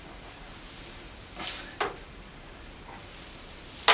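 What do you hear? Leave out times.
Close handling noises.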